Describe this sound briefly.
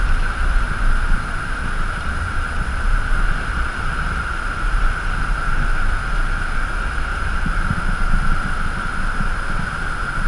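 Wind buffeting the microphone of a body-mounted camera, a low rumble that gusts up and down, with a steady high-pitched tone alongside.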